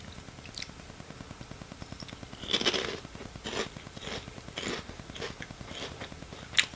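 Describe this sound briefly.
Close-miked chewing of crunchy Oh!Gamja potato stick snacks: irregular crunches and sharp mouth clicks.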